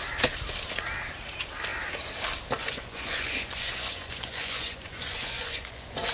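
Gloved hand scraping a crumbly spice mix off a steel plate into a steel tub of flour, with a few light clicks of metal. Birds call a few times behind it.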